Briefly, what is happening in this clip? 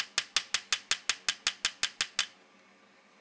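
A ball-peen hammer strikes a steel drill bit held in tongs on a small steel anvil block, forging it flat.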